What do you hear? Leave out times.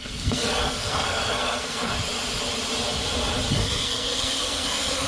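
Handheld plasma cutter cutting a hole through square steel tubing: a loud, steady hiss of the arc and air.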